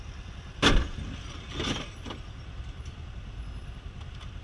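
Steady rumble of a motorcycle moving through slow traffic, cut by a sharp bang a little under a second in, a rougher bang about a second later and a small knock just after.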